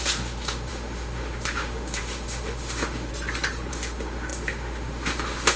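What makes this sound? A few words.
snack wrapper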